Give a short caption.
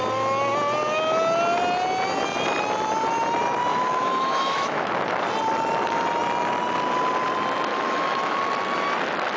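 Ariel Atom's four-cylinder engine accelerating hard.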